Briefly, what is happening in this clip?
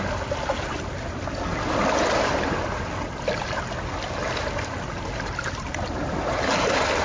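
Ocean waves washing in.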